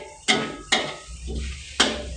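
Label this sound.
wok and spatula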